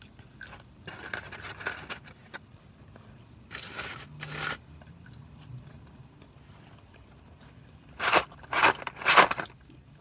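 Close-up eating sounds: quiet chewing and crunching, then several loud, sharp crunches in quick succession near the end.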